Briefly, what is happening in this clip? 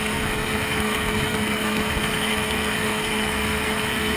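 Personal watercraft engine running steadily at cruising speed: an even engine drone over a constant rushing of wind and water.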